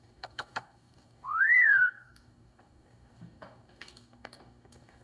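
Red-crowned Amazon parrot giving one loud whistle that rises and then falls back, about one and a half seconds in. Three quick clicks come just before it, and a few faint clicks follow.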